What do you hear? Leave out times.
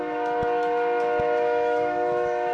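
Arena goal horn blowing a loud, steady chord of several notes, like a train horn, signalling a home-team goal. A few claps and cheers sound under it.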